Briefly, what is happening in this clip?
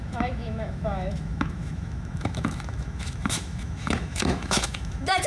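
Tennis ball bouncing on a concrete driveway as it is dribbled.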